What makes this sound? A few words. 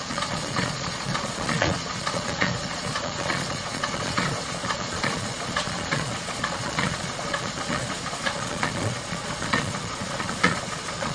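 spinning wheel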